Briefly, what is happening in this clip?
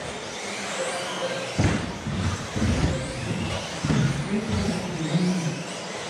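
Several 1/10-scale 2WD off-road RC buggies racing together, their electric motors whining up and down in pitch as they accelerate and brake, the whines overlapping.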